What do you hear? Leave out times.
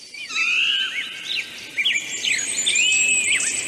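Several songbirds singing: chirps, whistled up-and-down notes and rapid trills, one after another.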